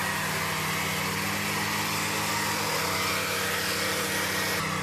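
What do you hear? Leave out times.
Heavy diesel engines of a backhoe loader and a tractor running under load as the loader works to free the mud-stuck tractor.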